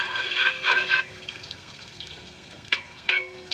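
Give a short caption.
Metal ladle scraping and clinking against a metal wok, the wok ringing briefly after each knock, while garlic sizzles in hot oil.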